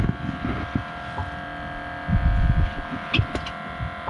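A steady hum made of several even tones, with dull low thumps around two and a half seconds in and again shortly after.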